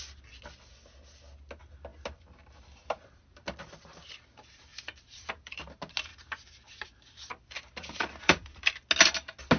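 Bone folder scoring small pieces of patterned cardstock along the grooves of a plastic scoring board: light scrapes, rubs and taps. Near the end comes a louder cluster of knocks and rustles as the paper and board are moved off the mat.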